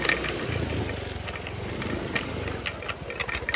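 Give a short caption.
Honda scooter's engine running at low speed on a rough dirt track, with the scooter's body rattling and clattering over the bumps.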